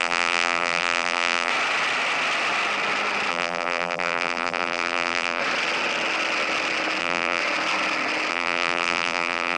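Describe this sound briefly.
KTM 1050 Adventure's V-twin engine running steadily under way, its pitch drifting slowly up and down with the revs, under constant wind and tyre noise from riding on the road.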